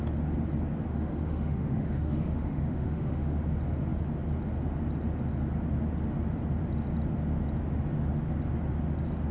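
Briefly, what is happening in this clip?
Steady engine and airflow noise of a jet airliner in cruise, heard inside the passenger cabin: an even noise with a low, unchanging hum underneath.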